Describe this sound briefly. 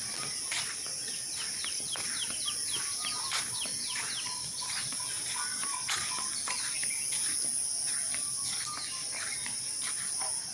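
Rural outdoor ambience.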